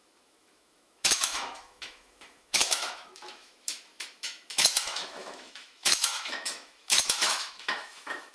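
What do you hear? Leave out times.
Replica M1 Garand rifle firing about eight to ten shots at uneven intervals, each a sharp report with a metallic ring that dies away.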